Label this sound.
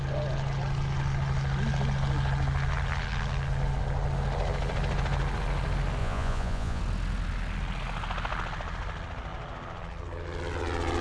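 airplane engine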